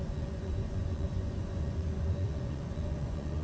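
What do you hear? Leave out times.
Jet airliner heard from inside the cabin while taxiing onto the runway: the engines run steadily at low power over a deep rumble, with faint whines that shift slowly in pitch.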